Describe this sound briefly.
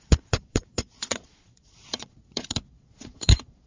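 Irregular metallic clicks, taps and scrapes of small cast lead coins being worked at, stuck fast in improvised molds made from speaker parts.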